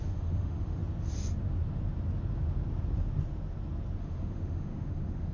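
Steady low rumble of a car riding along, engine and road noise heard from inside the cabin. A short hiss about a second in.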